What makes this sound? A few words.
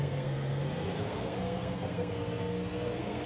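drag car engine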